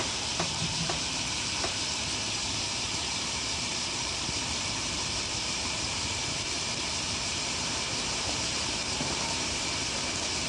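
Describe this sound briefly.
RUCAS HD alcohol stove burning denatured alcohol with a steady hiss as its flame blooms up into tall jets.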